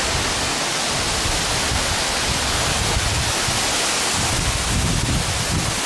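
A waterfall's steady rushing, an even hiss of falling water with no break. From about four and a half seconds in, low gusty rumbles come in under it.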